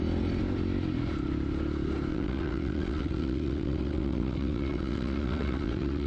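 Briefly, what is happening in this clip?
Trail motorcycle engine running under way, its pitch rising and falling a little as the throttle changes.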